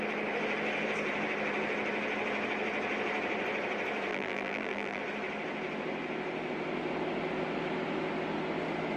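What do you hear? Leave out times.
Heavy electric lifting gear in a locomotive depot running steadily: a loud, continuous mechanical whine and hum with several held tones.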